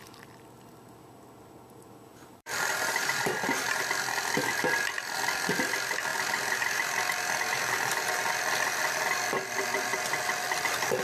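Stand mixer switched on about two and a half seconds in, its motor running steadily with a fast rattle of the wire whisk as it beats hot cream into egg yolks.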